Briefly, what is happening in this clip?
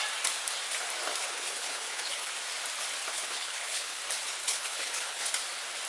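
Steady rain falling on a puddle and wet fallen maple leaves: a constant hiss dotted with many separate drop ticks and splats.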